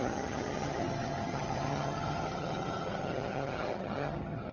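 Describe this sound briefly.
High-performance car engines at full throttle.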